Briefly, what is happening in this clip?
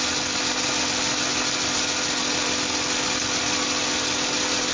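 Chinese mini lathe, driven by a three-phase motor on a VFD, running steadily with a high-pitched whine while a turning tool finish-cuts a metal mandrel.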